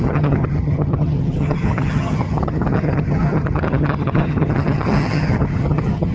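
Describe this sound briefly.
Wind buffeting the microphone over sea waves washing and breaking in the shallows, a loud, unbroken rush heavy in the low end.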